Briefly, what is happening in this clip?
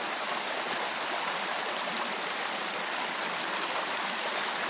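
Rocky stream rushing over boulders and white water in a steady, even rush.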